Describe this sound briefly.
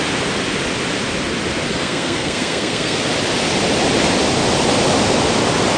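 Ocean surf breaking on a sandy beach.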